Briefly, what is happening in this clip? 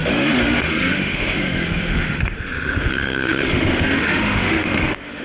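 Kawasaki motocross bike engine heard onboard while racing, its revs rising and falling with throttle and gear changes, with knocks and clatter from the bike over the rough track.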